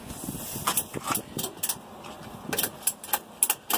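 Ratchet strap's ratchet clicking in irregular runs as it is cranked tight around a spin-on diesel fuel filter, used as a makeshift filter wrench to break loose a filter that is on very tight.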